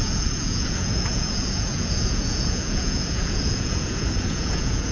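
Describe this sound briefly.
Steady high-pitched chorus of night insects, over a low, even rumble.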